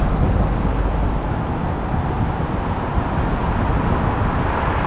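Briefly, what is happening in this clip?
Wind rushing over the microphone of an action camera mounted on the outside of a moving vehicle, mixed with road and traffic noise.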